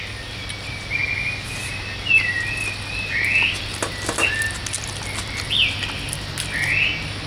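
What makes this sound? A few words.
cutlery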